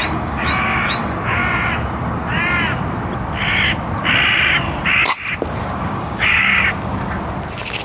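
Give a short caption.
Hooded crows cawing.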